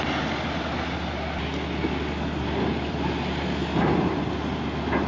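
Engines running at a ferry loading ramp: a steady low hum under outdoor noise, with a louder rumble swelling and fading about three and a half seconds in, as of a vehicle moving up the ramp.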